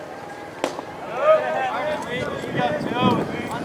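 A single sharp pop about a second in, a pitched baseball smacking into the catcher's mitt, followed by players' voices calling out in the background.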